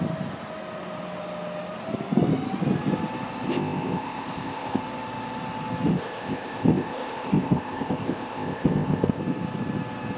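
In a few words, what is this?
crane engine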